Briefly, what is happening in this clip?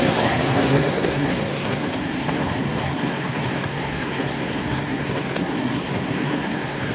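HO-gauge model train cars rolling along the layout track: a steady running rumble of wheels on rail.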